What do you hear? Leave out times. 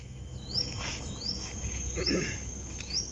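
Insects droning steadily at a high pitch.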